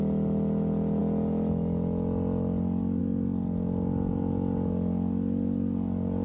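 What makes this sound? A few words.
motorcycle exhaust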